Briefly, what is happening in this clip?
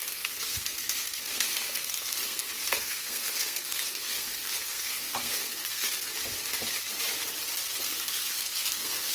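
Egg fried rice sizzling steadily in a hot frying pan as it is stirred with a wooden spoon.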